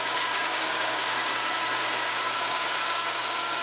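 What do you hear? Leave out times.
Metal lathe running steadily while a carbide insert turns down the weld-built-up steel of a tractor PTO gear part: a continuous cutting hiss over the machine's steady tones.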